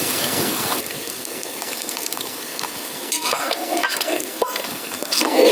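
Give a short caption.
A steel spoon stirring and scraping a curd-and-spice mixture in a stainless steel bowl.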